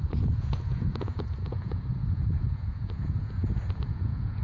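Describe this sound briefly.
Wind buffeting the microphone in gusts.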